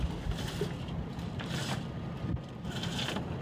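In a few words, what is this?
sailboat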